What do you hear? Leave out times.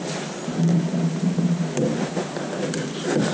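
Hands twisting and working a Duramax diesel's spin-on fuel filter canister off its filter head: irregular knocks, clunks and rubbing.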